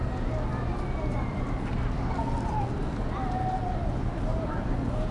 J. Ortiz de Domínguez, Centro, León, Gto., Mexico - Fuente de los Leones.
Fountain of the Lions.
It wasn't working this time.
I made this recording on july 25th, 2022, at 2:05 p.m.
I used a Tascam DR-05X with its built-in microphones and a Tascam WS-11 windshield.
Original Recording:
Type: Stereo
No estaba funcionando esta vez.
Esta grabación la hice el 25 de julio 2022 a las 14:05 horas.